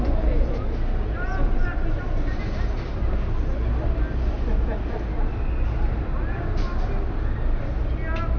Brussels, Rue de la Vierge Noire, Parking 58, Occupy Brussels.
A soundwalk in the demonstration, then up on the roof of the parking 58, air conditionning system and back in the street.